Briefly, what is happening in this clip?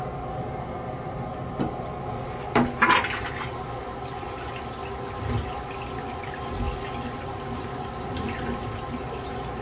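Railcar toilet flush cycling after its button is pressed: a few mechanical clicks.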